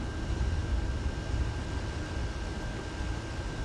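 A window air conditioner running with a thin steady whine, over a steady low rumble.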